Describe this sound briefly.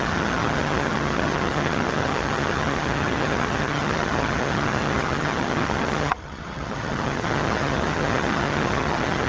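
Whitewater river rushing steadily, a dense even hiss of falling and churning water.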